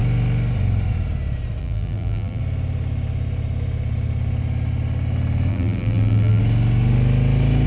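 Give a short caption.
Heavy touring motorcycle's engine running on the road, heard from the rider's seat.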